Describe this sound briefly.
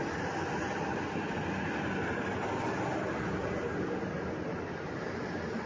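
Ural military trucks in a convoy driving past close by, with a steady engine and tyre rumble.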